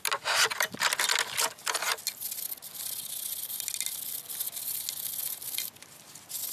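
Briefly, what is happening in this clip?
Rusty steel machine parts handled in a plastic tub of liquid.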